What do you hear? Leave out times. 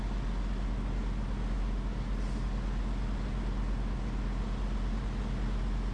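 Semi-truck diesel engine running at idle, a steady low drone that holds even while the tractor-trailer creeps back.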